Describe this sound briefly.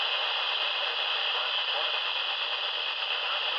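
Steady hiss of static from a Midland NOAA weather radio's speaker, with a faint low hum underneath.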